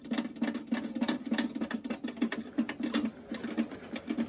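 Steel chain clinking and rattling as it is pulled off a chain dispenser reel, a quick, irregular run of metal clinks throughout.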